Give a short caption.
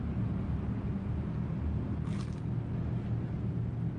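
Steady background rumble and hiss like road traffic, with a few short crackles.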